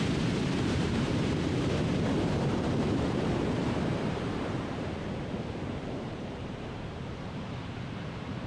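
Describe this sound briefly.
Big ocean waves crashing as surf, with a steady wash between them.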